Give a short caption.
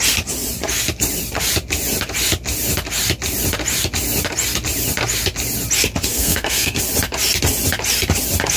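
Air pump blowing a steady hiss through a hose into the vinyl wheel of an inflatable ATV. The vinyl crackles and clicks as the wheel fills out.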